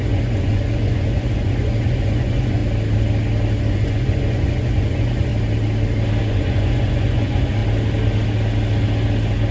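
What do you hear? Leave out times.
An engine idling steadily, a low even hum that holds unchanged throughout, with a couple of faint ticks.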